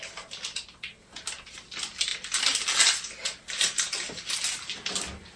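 Crinkling and rustling of a plastic icing piping bag being twisted and handled, with small irregular clicks and crackles.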